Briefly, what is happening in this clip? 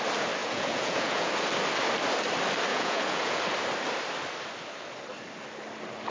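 Sea waves breaking on a beach and water splashing as people plunge into the shallows.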